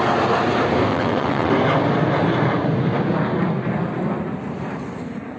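Jet fighters passing overhead: a broad jet-engine roar that holds steady, then fades away over the last few seconds as the aircraft draw off.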